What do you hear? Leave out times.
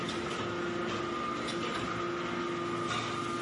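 Hydraulic metal-chip briquetting press running: a steady machine hum with two held tones, and a few light clicks scattered through.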